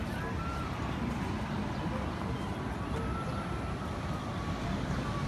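Steady low rumbling background noise, with faint thin high tones now and then.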